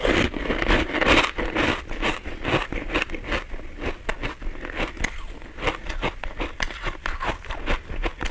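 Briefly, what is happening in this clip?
Bites and chewing of packed purple shaved ice, picked up close on a clip-on microphone.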